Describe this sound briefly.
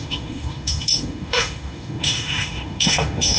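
Light clinks and scrapes of a utensil against a stainless steel bowl as grated coconut is tipped in onto sesame seeds and puffed rice.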